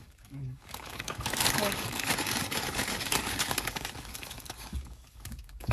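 A crisp packet crinkling for several seconds, loudest about one and a half seconds in, as Doritos tortilla chips are tipped out of it into a plastic tub.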